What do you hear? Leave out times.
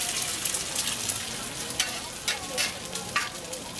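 A raw egg frying on a hot flat-top griddle.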